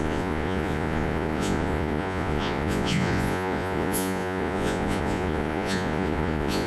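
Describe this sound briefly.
Close-up chewing and wet mouth sounds of people eating grilled barbecue skewers, with scattered small clicks over a steady low hum.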